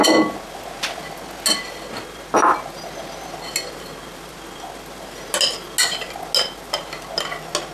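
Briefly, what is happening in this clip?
Wire whisk beating batter in a glass mixing bowl: a fast, dense clicking and scraping of the wires against the glass, with the bowl ringing faintly.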